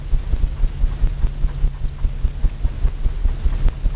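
A paintbrush tapped repeatedly against a stretched canvas on an easel, a fast run of dull thumps at about four or five a second, dabbing in oil-paint palm fronds. A steady low hum sits underneath.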